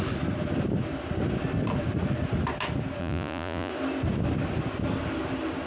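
Electric fan running, its airflow buffeting the microphone with a gusty low rumble over a faint steady motor hum. About two and a half seconds in, one short sharp click as the steel spanner is set down on the wooden table.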